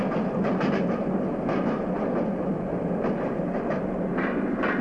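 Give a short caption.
A rail vehicle running along the track.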